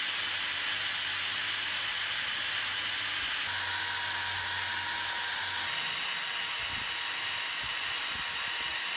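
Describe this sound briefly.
A power drill spinning a wire brush wheel against the rusty steel plate of an antique lock, scrubbing off rust: a steady hiss over the motor's whine.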